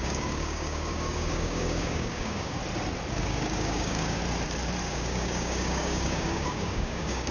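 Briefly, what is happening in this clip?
Go-kart engine at racing pace, heard from on board, its pitch rising along the straights and dropping back into the corners over and over, inside an enclosed indoor track hall.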